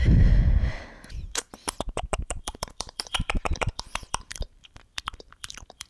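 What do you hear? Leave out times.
Close-miked mouth sounds made with the lips right on a small handheld microphone: runs of quick tongue and lip clicks and smacks.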